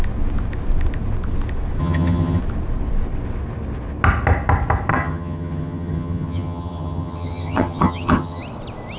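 Knocking on a front door: a quick run of knocks, then three more about three seconds later, with birds chirping.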